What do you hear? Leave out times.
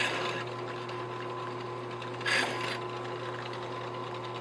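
Drill press motor running steadily while a twist drill is fed into an aluminium channel to enlarge holes.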